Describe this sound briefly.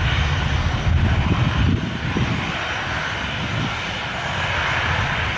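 Boeing 737-800 presidential jet's CFM56-7B turbofan engines running at taxi power as it taxis and turns on the runway.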